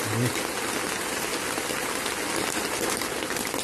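Rain falling on a nylon tent, heard from inside: a steady patter with scattered sharper drop hits.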